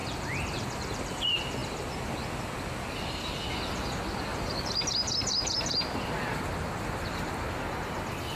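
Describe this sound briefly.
Warblers singing.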